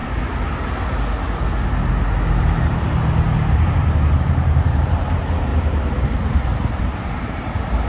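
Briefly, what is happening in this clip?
Street traffic noise, with a vehicle passing close by.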